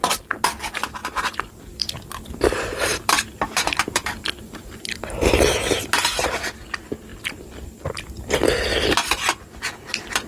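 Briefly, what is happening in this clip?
A person eating: repeated chewing and mouth sounds from a meal of rice and curry.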